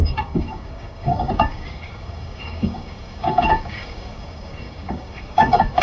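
Metal clinks and short squeaks from a screw-type brake piston compressor tool being turned by hand in a front brake caliper, pushing the caliper piston back in. The sounds come in small irregular groups, about one a second, with a louder cluster near the end.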